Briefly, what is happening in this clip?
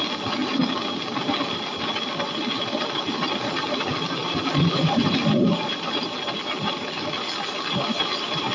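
Flexwing microlight trike's engine and pusher propeller droning steadily in cruise flight, with a constant high whine.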